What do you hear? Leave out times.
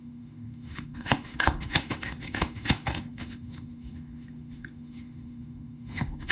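A worn deck of tarot cards being shuffled by hand: two bouts of quick crisp card clicks with a short pause between, over a faint steady hum.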